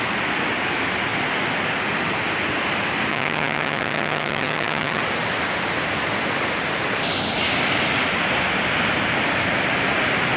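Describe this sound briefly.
Mountain river rushing and splashing over boulders in whitewater cascades, a steady, loud wash of water noise.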